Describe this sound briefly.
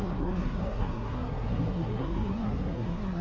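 A steady low mechanical hum with a faint, unchanging drone in it.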